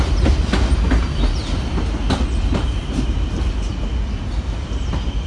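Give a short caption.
R42 subway train running away along elevated track, its wheels clacking over rail joints over a low rumble, fading as it goes.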